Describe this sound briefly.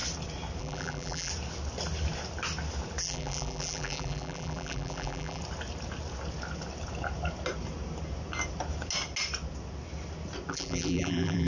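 Scattered clinks and knocks of metal cookware, from an aluminium pressure cooker and a steel pot being handled on the stove, over a steady low hum.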